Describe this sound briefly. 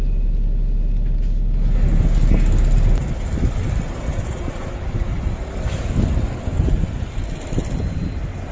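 A bus engine running: a steady low idling hum that starts suddenly.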